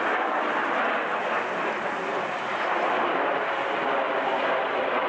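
Loud, steady jet-engine rush from the Red Arrows' formation of BAE Hawk T1 jets flying over.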